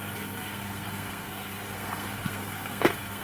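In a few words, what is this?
electrical hum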